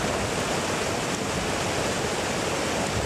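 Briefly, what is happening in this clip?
Sgwd Isaf Clun Gwyn waterfall: water pouring over several rock ledges and rushing through the pool below, a steady, unbroken rush of white water.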